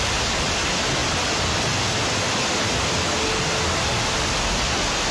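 Battery of BM-27 Uragan 220 mm multiple rocket launchers firing a salvo: rocket launches in quick succession merge into one continuous, very loud roar, which starts to die away near the end.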